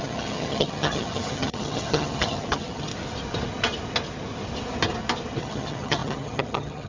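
Chicken noodles being stir-fried in a steel wok over a gas burner: a metal ladle clanks against the wok at irregular intervals over a steady hiss of sizzling and flame.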